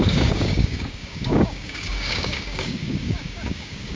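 Wind buffeting an outdoor security camera's microphone, with people's voices mixed in.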